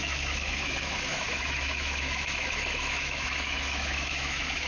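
Water from a decorative rock-waterfall fountain splashing steadily into its pond, with a steady low hum underneath.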